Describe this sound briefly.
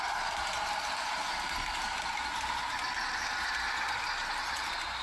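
Model diesel locomotive's onboard sound system playing a diesel engine running, thin and lacking bass as from a small built-in speaker, with light clicking and rattling from the model running on its track.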